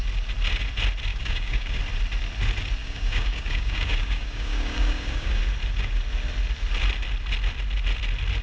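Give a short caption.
Heavy wind rush on the action camera's microphone from riding at speed, with the KTM 1290 Super Adventure S's V-twin engine underneath.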